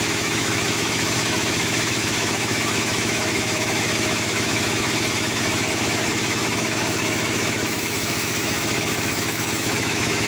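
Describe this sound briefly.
Band sawmill running steadily as its blade rips lengthwise through a squared sonokeling timber: a continuous low mechanical drone under the hiss of the cut.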